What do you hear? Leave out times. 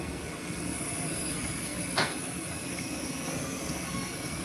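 Sumitomo hydraulic excavator's diesel engine running steadily as it works, with a thin high steady whine.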